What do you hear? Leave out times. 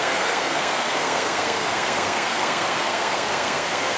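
Steady rushing hiss of outdoor background noise, even throughout, with no distinct sound from the distant train.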